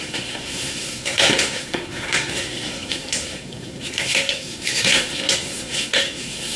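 A sheet of A4 paper being folded and creased by hand, the fold pressed flat with a fingernail: irregular crisp rustles and scrapes, about one a second.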